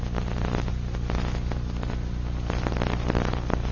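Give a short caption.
Sound dropout on an old video recording: steady hiss and crackle with a low electrical hum and no programme sound.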